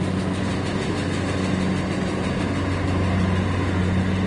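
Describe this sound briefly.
Kubota tracked rice combine harvester's diesel engine running steadily under load.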